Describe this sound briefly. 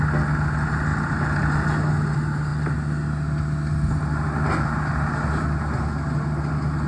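Hanix H55DR mini excavator's diesel engine running steadily under working revs, with a hiss that swells and fades several times as the hydraulics drive the boom, slew and tracks.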